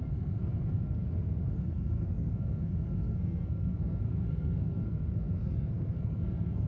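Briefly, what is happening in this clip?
Steady cabin roar of a Boeing 777's engines and rushing airflow heard from a window seat during descent on approach with flaps extended, deep and even, with a thin steady whine above it.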